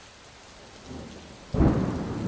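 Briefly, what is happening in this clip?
Thunderstorm: steady rain.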